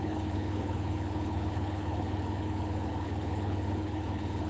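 Compressed air from a 120 PSI air system hissing steadily through a Monster Valve chuck into a 42-inch off-road tire, over a steady engine-like hum. The tire is in the last moments of filling, almost at 25 PSI.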